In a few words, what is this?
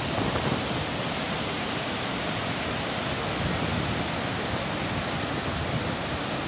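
waterfall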